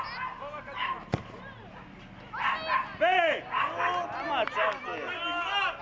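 Several voices shouting and calling across an outdoor football pitch, loudest in the second half. A single sharp thump about a second in.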